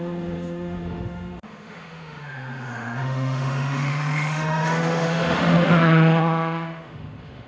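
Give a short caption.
Rally car engines at full throttle. One car holds a steady high engine note until a sudden cut.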